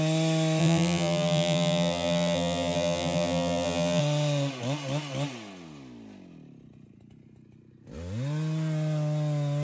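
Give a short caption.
Husqvarna 395 XP two-stroke chainsaw cutting into a trembesi trunk at full throttle, its note wavering under load.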